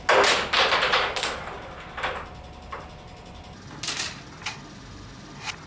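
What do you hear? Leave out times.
Carrom striker and wooden carrom men clacking on a carrom board.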